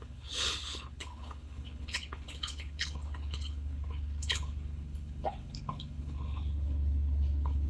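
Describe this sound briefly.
Close mouth sounds of a man sipping and swallowing coffee from a mug.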